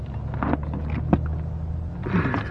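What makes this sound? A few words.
hand tools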